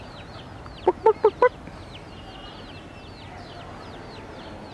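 Feral chicken clucking four times in quick succession about a second in, over a continuous run of small, high, repeated chirps.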